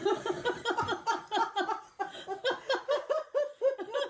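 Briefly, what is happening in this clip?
Hearty adult laughter, an elderly man's among it.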